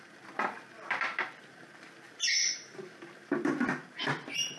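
Kitchen clatter: a few short knocks and clinks of utensils and cookware being handled. A brief scraping hiss comes about halfway through, and a short squeak near the end.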